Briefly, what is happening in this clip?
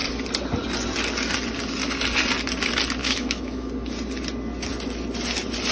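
Thin plastic bag crinkling and rustling as it is handled, with small irregular clicks, over a steady low hum.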